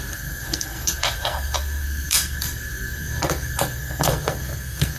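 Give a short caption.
Scattered small clicks and taps of plastic and metal as the air filter housing of a Honda Vario 125 scooter is worked loose by hand.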